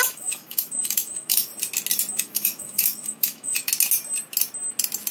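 Ratchet of a click-type torque wrench clicking as it tightens the cylinder-head nuts on an air-cooled VW engine to the first 11-pound pass of the torque sequence: a run of quick, uneven metallic clicks.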